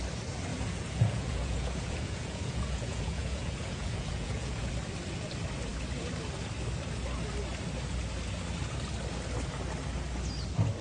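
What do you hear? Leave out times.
Steady hiss of running water from a small stream spilling down a little stone cascade.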